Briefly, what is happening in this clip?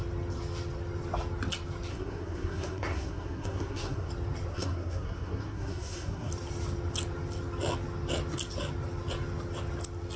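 Close-miked chewing and biting of satay meat: irregular wet mouth clicks and smacks, with the occasional tap of a bamboo skewer. A steady low hum runs underneath.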